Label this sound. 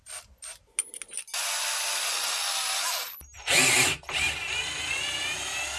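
cordless drill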